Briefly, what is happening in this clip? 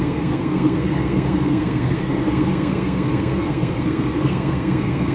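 Steady low hum over a pan of chicken boiling on the stove.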